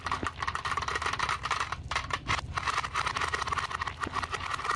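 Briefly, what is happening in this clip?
A small toy motor whirring steadily while marbles clack and click, rolling and knocking against the walls of a carved wooden wave track.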